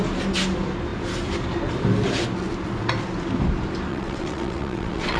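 Steady background hum of a busy dining hall, with several short sharp clinks of a metal serving spoon against a steel bowl as curry is served onto a plate of rice.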